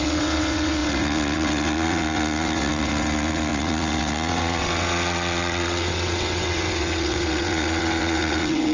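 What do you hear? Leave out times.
Racing sportbike engine running at high revs at race pace. Its pitch rises and falls through the corners.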